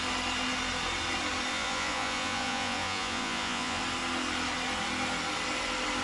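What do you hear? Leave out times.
Hand-held machine polisher with a soft finishing pad running steadily on car paint, working damp finishing compound until the water and paste are polished off. Its motor holds a steady hum.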